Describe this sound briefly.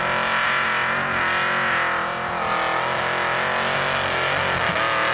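Open-exhaust engine of a Ford mud truck running hard at high revs through a mud pit, with a few sudden breaks where the sound drops out briefly and picks back up.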